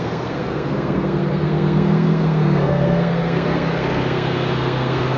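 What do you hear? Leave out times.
Boeing C-17 Globemaster III's four turbofan engines at takeoff power.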